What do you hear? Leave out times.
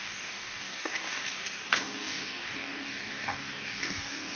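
Spiced jackfruit and potato curry sizzling steadily as it fries in a hot wok, with a few sharp clicks of a metal spatula against the pan.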